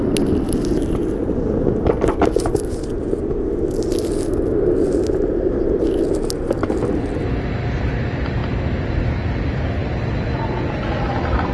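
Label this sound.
skateboard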